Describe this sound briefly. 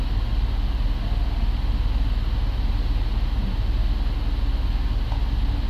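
Steady, loud low hum with an even hiss over it.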